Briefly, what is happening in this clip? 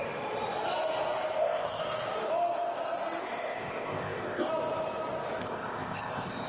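Basketball bouncing on a gym's hardwood floor during play, among many overlapping voices of players and onlookers, echoing in a large hall.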